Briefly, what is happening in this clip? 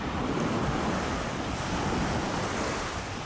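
Small waves breaking and washing up a sandy shore.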